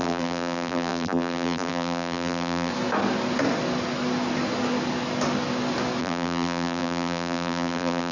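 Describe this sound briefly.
Irregular knocks and clunks as a Fluidyne aluminum racing radiator is handled and worked into place in a Dodge Viper's radiator bay and shroud, over a steady electric hum.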